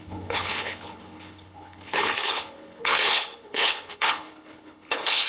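Knife blade scraping diced onion off a plastic cutting board into a frying pan, in a series of short scrapes with pauses between them.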